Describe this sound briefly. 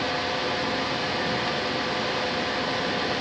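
Steady background hiss with a few faint, even hum tones: constant room noise with no distinct events.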